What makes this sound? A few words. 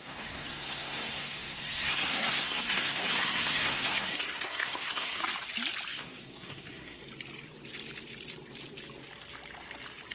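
hose water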